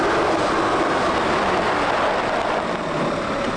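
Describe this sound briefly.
Volkswagen Touareg SUV driving up and pulling to a stop.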